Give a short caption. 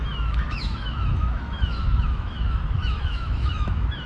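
Many birds calling together in the treetops: a dense chorus of short, repeated calls sliding downward in pitch, overlapping throughout, over a low rumble.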